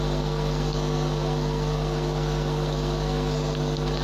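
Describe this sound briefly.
Steady electrical mains hum, a stack of low buzzing tones picked up by the recording microphone.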